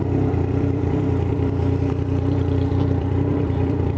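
Yamaha MT-09's three-cylinder engine idling steadily while the bike stands still.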